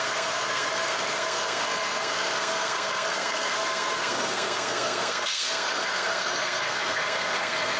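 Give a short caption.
Drill press running as a twist drill bores into a block of cold-rolled steel: a steady machine hum with a whine.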